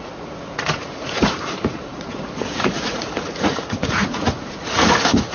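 Hand rummaging through a cardboard box of plastic action figures: irregular rustling and light knocks, starting about half a second in and busiest toward the end.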